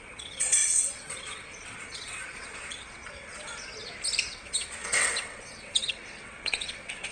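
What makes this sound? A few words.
budgie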